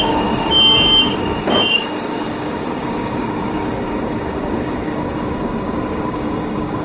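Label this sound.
door warning beeper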